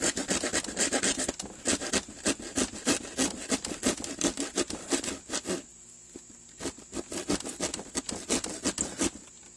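Small hand saw cutting through a plywood sheet in quick back-and-forth rasping strokes, with a short pause about five and a half seconds in before the strokes resume.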